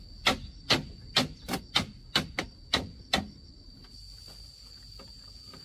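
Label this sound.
crickets and hammering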